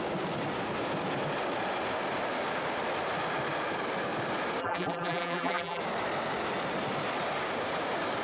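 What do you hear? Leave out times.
Electric freight train passing close by at speed.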